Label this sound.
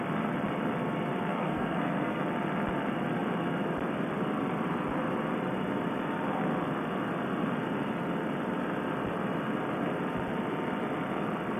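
paramotor engine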